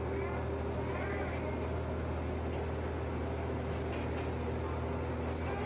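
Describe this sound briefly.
Kanto Railway Joso Line diesel railcar running, heard from inside the car: a steady low engine drone with wheel and rail noise.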